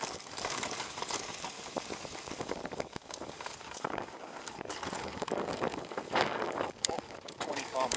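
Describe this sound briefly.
Electric scooter ridden over rough asphalt: wind buffeting the microphone, tyre noise and the frame rattling with many sharp clicks.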